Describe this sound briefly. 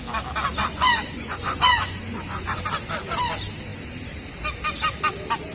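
A small flock of domestic geese honking and cackling in quick short calls.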